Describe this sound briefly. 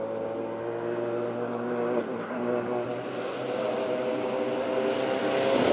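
Inside the cabin, the Renault Clio E1 Turbo's Mégane RS 2.0-litre turbocharged four-cylinder holds steady high revs.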